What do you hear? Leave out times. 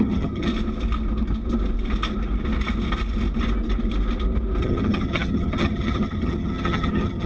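Subaru Impreza rally car's flat-four engine running hard on a gravel stage, heard from inside the stripped cabin, with stones ticking against the underside.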